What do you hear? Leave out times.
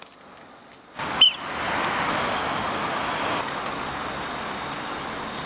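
Roadside traffic noise.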